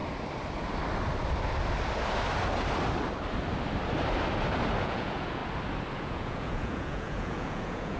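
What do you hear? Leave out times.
Surf breaking and washing up the beach, with wind buffeting the microphone.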